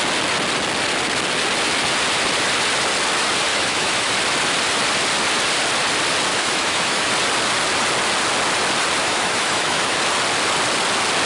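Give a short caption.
Loud, steady rush of wind against the microphone at an open car window, mixed with the car's tyre and road noise at speed inside a road tunnel.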